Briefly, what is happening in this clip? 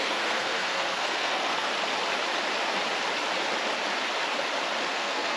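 Bubbly mountain creek running close by: a steady, even rush of water.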